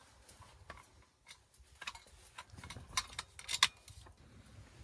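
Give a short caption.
Metal clinks, clicks and scrapes of a steel Stanley vacuum flask as its cap and cup are handled and screwed.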